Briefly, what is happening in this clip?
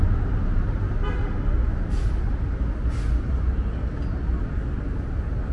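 Steady low rumble of road traffic on a busy city street.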